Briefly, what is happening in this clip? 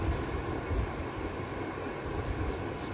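Yellow crayon rubbing back and forth on drawing paper as the sky is coloured in, a continuous scratchy shading with an irregular low rumble.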